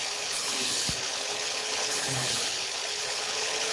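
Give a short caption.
Corded angle grinder with a flap disc switched on and grinding down a fiberglass and filler repair on a golf cart's front body panel. The motor's whine sags and recovers over and over as the disc bites into the material, with a steady rasping hiss from the abrasive.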